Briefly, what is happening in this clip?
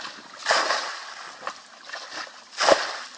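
Muddy water being bailed out of a shallow ditch with a plastic bucket.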